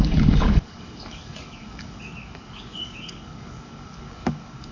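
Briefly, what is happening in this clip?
Outdoor background on a fishing boat.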